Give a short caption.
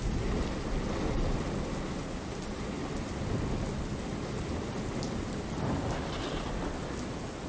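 Steady rain falling on window glass.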